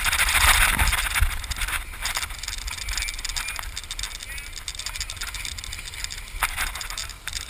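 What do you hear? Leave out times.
Low, steady rumble of wind buffeting the camera's microphone as the boat runs.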